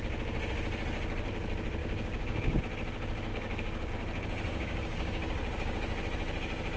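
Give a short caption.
A small yacht's auxiliary engine running steadily under way, a low even drone.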